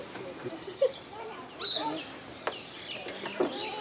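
Chickens clucking with short, scattered calls, and a bird chirping sharply once about halfway through, mixed with a few soft knocks.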